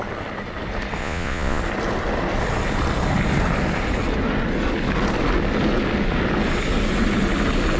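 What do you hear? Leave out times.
Steady wind rush on the microphone of a mountain bike rider's camera while riding a trail.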